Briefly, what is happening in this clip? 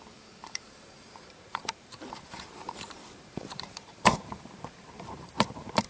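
Handling noise from a camcorder being zoomed out and picked up.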